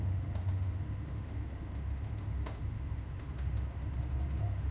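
Typing on a computer keyboard: irregular runs of key clicks, with one sharper click about halfway through, over a low steady hum.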